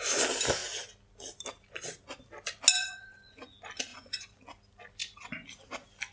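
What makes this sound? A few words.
eating sounds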